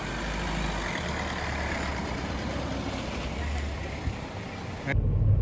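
A Hyundai Verna sedan's engine runs with a low rumble as the car creeps slowly forward. Near the end the sound cuts suddenly to the louder, deeper drone of engine and road noise inside the moving car's cabin.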